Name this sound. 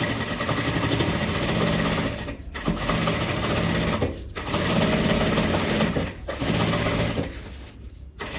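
sewing machine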